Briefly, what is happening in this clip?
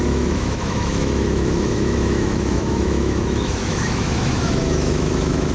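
Racing kart engine running near full throttle, its pitch creeping slowly upward.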